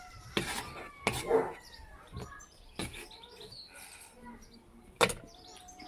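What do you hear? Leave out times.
Kitchen knife knocking against a plastic cutting board as a banana is sliced, a handful of separate sharp clicks.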